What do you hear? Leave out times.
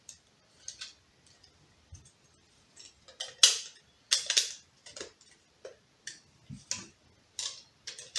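Hard plastic toy parts of a Wonder Ride Book display shelf being handled and pressed together by hand: irregular sharp clicks and snaps of plastic with short quiet gaps.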